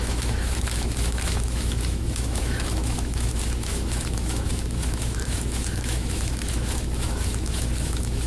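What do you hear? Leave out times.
Gua sha tool and hands scraping and rubbing across oiled skin in repeated strokes, over a steady low hum.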